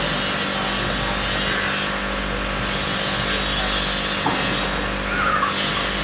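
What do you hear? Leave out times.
Steady hum and hiss of running aquarium equipment.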